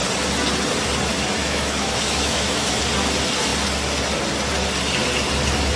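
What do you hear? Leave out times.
Meat slices sizzling on a tabletop grill: a steady, even hiss, with a low hum underneath.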